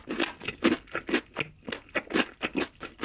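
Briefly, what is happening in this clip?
Close-miked eating sounds.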